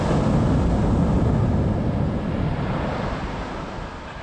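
Ocean surf: a breaking wave swells in the first second or two, then slowly washes out, with wind buffeting the microphone.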